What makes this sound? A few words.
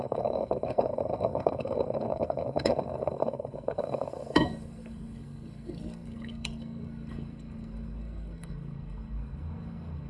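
coffee maker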